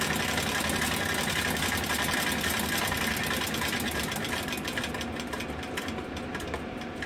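12-volt DC geared motor driving a treadle fret saw, running with a fast, even rattle. It is run above its rating at 14 volts, drawing about 4.5 amps and getting warm. The sound drops gradually in level and loses its top end over the second half.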